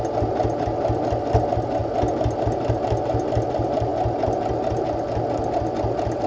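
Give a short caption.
Electric sewing machine running steadily on a straight stitch, the needle going up and down in a fast, even rhythm as it sews a long seam through two layers of fabric.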